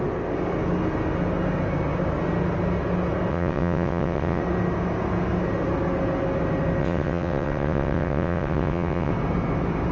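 Steady drone of ship's engine-room machinery, a constant low hum with no breaks.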